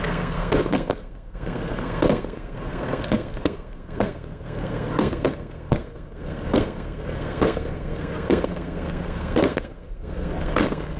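Aerial fireworks bursting: about fifteen sharp bangs at irregular intervals, several coming in quick pairs or triples.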